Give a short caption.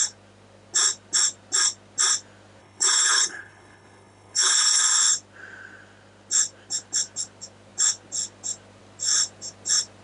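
Scuba regulator breathed through a full-face mask, its air flow hissing in separate bursts with quiet gaps.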